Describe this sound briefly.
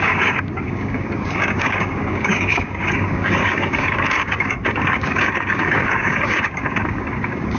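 A car idling, heard from inside the cabin as a steady low hum, with irregular rustling and clicking as things are handled in the seat.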